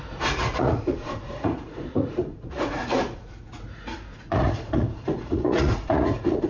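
Wooden back panel being test-fitted into a wooden cabinet frame: wood scraping and knocking against wood in several irregular strokes, heaviest near the end.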